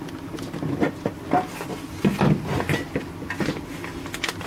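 Small metal tin being handled, set down and its hinged lid opened: a scatter of light clicks and knocks of tinplate, the strongest about two and a half seconds in.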